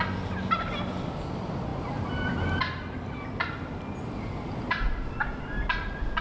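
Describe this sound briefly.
Wild turkeys calling, a scattered run of short sharp clucks and notes.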